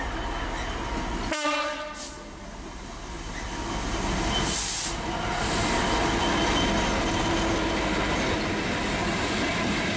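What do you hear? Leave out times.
Class 66 diesel locomotives running light in convoy, their two-stroke V12 engines droning steadily as they pass.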